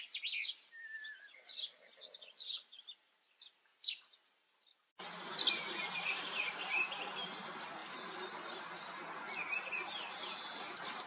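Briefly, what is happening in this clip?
Songbirds singing: scattered high chirps and two fast trills of rapidly repeated notes.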